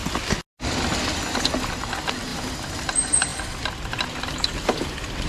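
Trek mountain bike riding along a dirt trail: steady rolling and riding noise with scattered small clicks and rattles from the bike over bumps. The sound cuts out for a moment about half a second in.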